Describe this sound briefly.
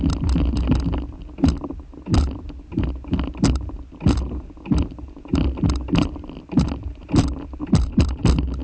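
Seawater slapping and sloshing against an inflatable paddle board right by the camera, with a low rumble and many sharp, irregular splashes.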